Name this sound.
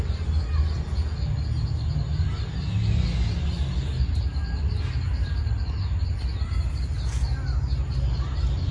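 monkey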